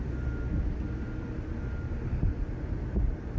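Steady low rumble with a few light knocks in the second half as a beer-can chicken is set down on a pellet grill's grates.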